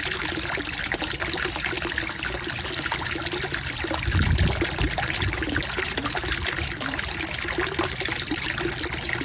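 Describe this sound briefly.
Pond water steadily trickling and bubbling around a submerged pipe outlet in a small koi pond.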